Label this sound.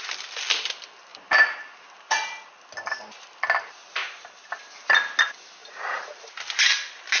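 glass jar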